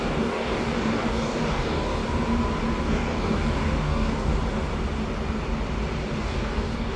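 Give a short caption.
Koleje Mazowieckie EN57-type electric multiple unit pulling into the platform and running past close by.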